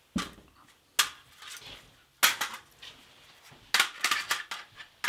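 An FN PS90 carbine being handled, with sharp plastic-and-metal clicks and clacks as its magazine is taken off the gun. The clicks come singly at first, then several in quick succession about four seconds in.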